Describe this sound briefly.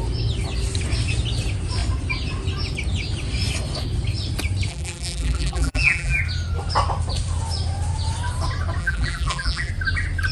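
Birds chirping and calling in the open air, with many short repeated chirps.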